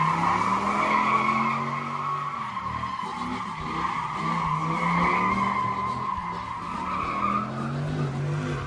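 Dodge Ram SRT-10 pickup doing donuts: its rear tyres squeal continuously on concrete while the 8.3-litre V10 engine is held at high revs, its note rising and falling.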